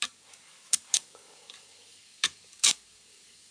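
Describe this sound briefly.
A homemade battery-powered stick welder, its current limited by a water-bath liquid rheostat: a few short, sharp crackles as the rod is touched to the workpiece.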